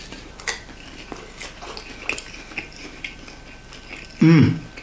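A person chewing a mouthful of lentil pâté in puff pastry, with small soft crunching clicks. About four and a half seconds in comes a short vocal hum.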